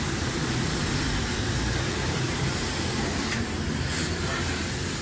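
Garden hose spray nozzle spraying water onto a window air conditioner's coil during cleaning: a steady hiss over a steady low rumble.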